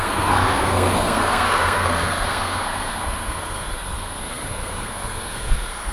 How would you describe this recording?
In the bus station, Traffic Sound